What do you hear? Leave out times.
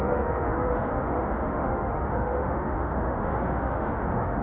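Many short, high chirps from small songbirds, scattered through, over a steady low background rush.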